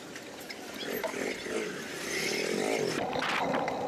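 Street traffic heard from a moving bicycle, with a motor vehicle passing close and loudest about two to three seconds in.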